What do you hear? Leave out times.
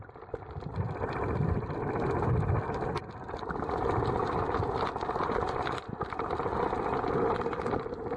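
Muffled underwater noise picked up by a camera submerged in its waterproof housing.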